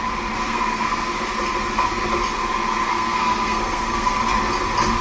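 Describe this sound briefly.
Electric hand mixer running steadily, its beaters working in a metal bowl, with a few light clicks.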